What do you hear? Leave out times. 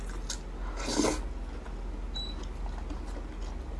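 Close-miked chewing and biting of a crispy fried chicken cutlet.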